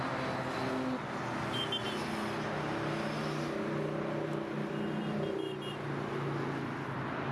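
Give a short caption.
Motorcycle engine running steadily at road speed over a constant rushing noise.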